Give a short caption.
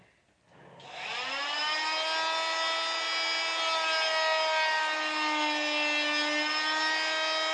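Electric cast saw running.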